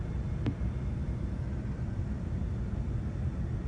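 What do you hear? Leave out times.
Cabin noise inside a Boeing 787-10 on its landing approach, heard at a window seat beside the engine: a steady, low rush of airflow and engine noise.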